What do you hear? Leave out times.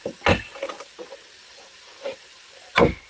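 Wooden mallet striking a chisel to cut a notch in a timber beam: sharp knocks in short runs of a few strokes, with pauses between the runs.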